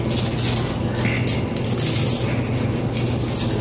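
Dry barbecue rub shaken from a plastic shaker bottle: a faint run of short, irregular shakes, the granules rattling in the bottle and pattering onto the chicken and foil.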